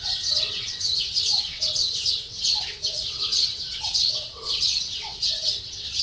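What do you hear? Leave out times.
Dawn chorus of many small birds chirping and singing together at once.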